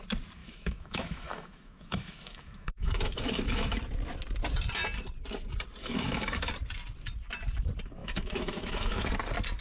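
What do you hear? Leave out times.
A pick and a shovel digging into hard, stony earth.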